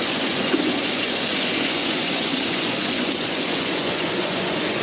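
Steady rushing of a small waterfall and stream pouring over rocks.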